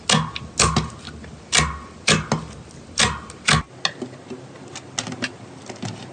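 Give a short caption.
Slime being pressed and poked by hand, with a string of sharp clicks and pops from trapped air.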